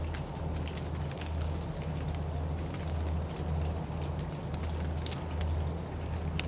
Porte-Joie, France - Soft rain
A soft rain is falling onto the trees, on the quiet Seine river bank.
September 2016